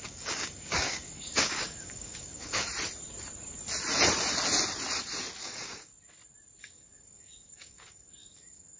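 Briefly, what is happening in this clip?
Insects shrilling steadily in one high tone. Over them come clicks and knocks of handling.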